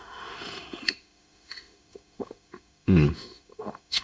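A person sipping an iced cocktail from a glass. There is a soft drawn-in sip for about a second, then a clink of ice against the glass. Small swallowing and lip clicks follow, and a short low hum comes a little after three seconds.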